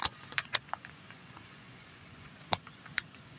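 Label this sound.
backup beeper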